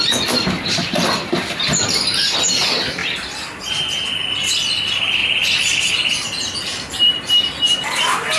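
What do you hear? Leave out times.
Small aviary birds chirping and calling in quick, high notes.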